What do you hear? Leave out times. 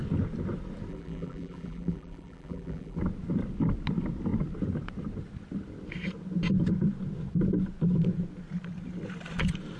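Choppy water rushing and splashing against a kayak's hull as it moves along, with scattered sharp knocks and splashes against the boat.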